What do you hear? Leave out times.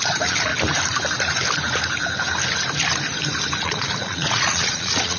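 Water trickling and splashing with small scattered clicks as a man wades and handles a fishing net in shallow water, with a steady high-pitched trill behind it.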